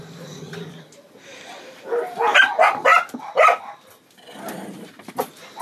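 Small dogs play-fighting: a low growl, then four sharp yapping barks in quick succession about halfway through, followed by softer grumbles and scuffling.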